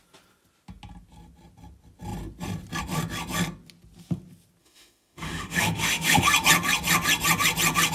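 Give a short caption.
Hacksaw cutting through a brass 9mm cartridge case clamped in a metal vise, in quick, steady back-and-forth strokes.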